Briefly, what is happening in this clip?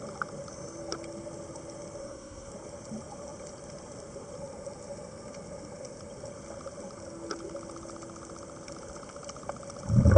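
Underwater ambience through a camera housing: a steady low hiss.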